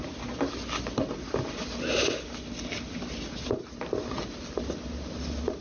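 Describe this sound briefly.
Hands handling and turning a pair of cotton boxer briefs, with soft fabric rustling and irregular light clicks and taps against a wooden tabletop.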